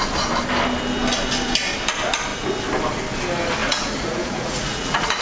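A slice of swede sizzling as it pan-fries in oil and butter in a stainless steel frying pan, with a few sharp knocks and clinks of a spoon against the pan.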